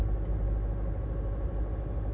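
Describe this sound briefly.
Road noise inside a moving vehicle: a steady low rumble of engine and tyres on the road.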